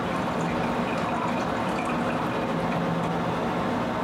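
Kombucha starter fluid pouring in a thin stream from a glass bowl into a gallon glass jar of tea: a faint, steady trickle.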